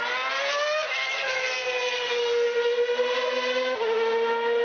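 Formula One car's V8 engine running at high revs under acceleration. Its pitch climbs, drops sharply at an upshift about a second in, holds roughly level, then drops again at a second upshift near four seconds in.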